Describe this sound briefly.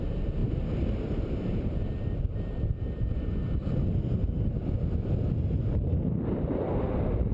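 Airflow buffeting the camera microphone of a paraglider in flight, a steady low rushing noise.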